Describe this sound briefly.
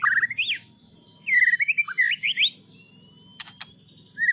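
White-rumped shama (murai batu) singing.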